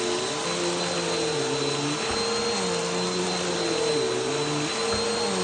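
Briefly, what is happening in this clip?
Bagless upright vacuum cleaner running steadily as it is pushed back and forth over carpet: a constant motor whine.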